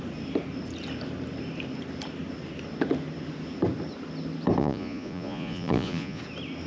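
Sharp knocks on a fishing kayak, about five spaced a second or so apart, the two near the end loudest, over a faint steady low hum.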